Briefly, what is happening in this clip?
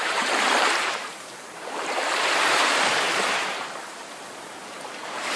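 Ocean surf.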